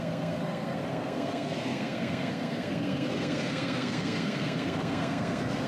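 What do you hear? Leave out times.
John Deere R4045 self-propelled sprayer's diesel engine running steadily as the machine drives across the field at speed, growing louder as it comes closer. A rushing hiss in the upper range swells several times over the engine.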